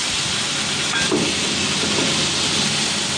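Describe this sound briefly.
Stir-frying in a steel wok.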